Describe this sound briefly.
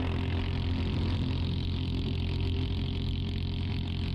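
Engine of a Thai long-tail racing boat ('rue brue', surface-drive 'floating' propeller shaft) running hard and loud at speed.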